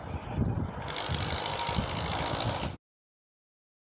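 Motorcycle riding along a street: engine and road noise, louder from about a second in, cut off suddenly near the end.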